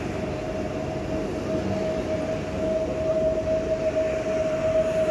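Koleje Śląskie electric multiple unit pulling out past the platform: a steady high whine from its drive over the rumble of the wheels, getting somewhat louder toward the end.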